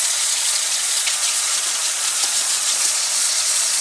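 Hot water running from a kitchen faucet into a stainless steel sink and splashing onto dishes, a steady hiss, as a spatula is rinsed under it to get the grease off.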